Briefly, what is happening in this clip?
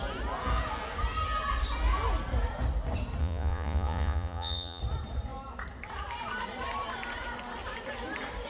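Basketball bouncing on a hardwood court in a large hall.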